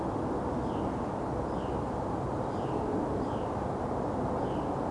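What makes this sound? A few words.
chirping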